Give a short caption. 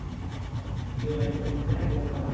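Crayon rubbing on paper in short scratchy strokes as a letter is coloured in blue.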